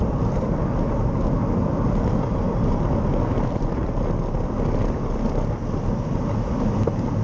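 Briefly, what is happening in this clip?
Steady low rumble of wind on the microphone of a camera moving through traffic, mixed with road and passing-vehicle noise.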